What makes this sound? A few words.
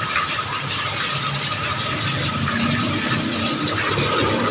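engine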